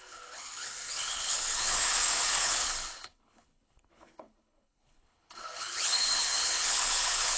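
Electric drill run up to speed twice, spinning a microwave's geared AC turntable motor as a generator to light an LED bulb. Each time it gives a rising whine that levels off. The first run stops about two and a half seconds in and the second starts shortly after the middle.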